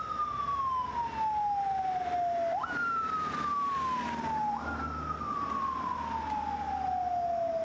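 Ambulance siren wailing as the ambulance drives off: a single tone that leaps up sharply and then slides slowly down, three times over.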